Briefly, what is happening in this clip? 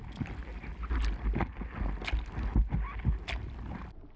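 Seawater splashing and sloshing right against a waterproof action camera at surface level in the surf.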